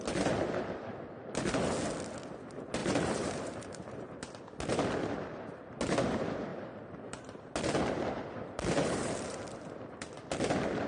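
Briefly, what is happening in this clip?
New Year fireworks going off at close range: a sudden loud blast and several whistles falling in pitch.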